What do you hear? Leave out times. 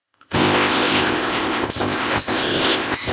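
Hand scraper rasping back and forth over the flat gasket face of a Mitsubishi L200 cylinder head, cleaning off old head-gasket residue.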